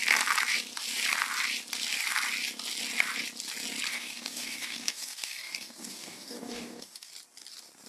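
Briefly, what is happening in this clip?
Dry soap crumbled and crushed between the fingers.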